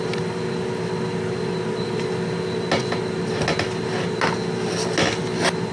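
About six sharp clinks and knocks of hard dishware being handled, bunched in the middle and latter part, over a steady low hum.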